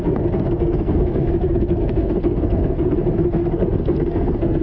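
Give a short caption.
15-inch gauge steam locomotive River Irt running along the line, heard from on board: a steady, unbroken rumble with a constant hum.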